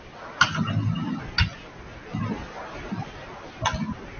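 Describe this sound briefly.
A few faint, sharp computer mouse clicks at irregular intervals over quiet room tone.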